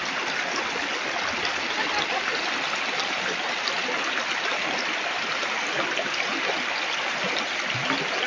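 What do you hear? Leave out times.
Shallow river water rushing steadily over rocks and a low rocky step.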